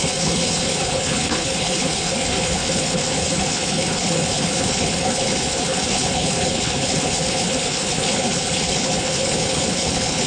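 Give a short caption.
Kitchen faucet running steadily into a stainless steel sink.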